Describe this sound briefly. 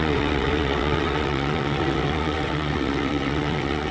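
Tractor engine running steadily as it pulls a disc harrow through wet rice-paddy mud.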